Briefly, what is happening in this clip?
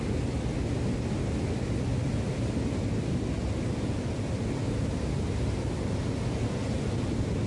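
Brown floodwater gushing out of a dam's open sluice gates into a swollen river: a steady, heavy rush of water, very fast-flowing, with spray churning below the outlets.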